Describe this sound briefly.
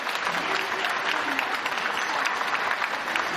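Crowd applauding steadily, a dense patter of many hands clapping, with a few voices mixed in.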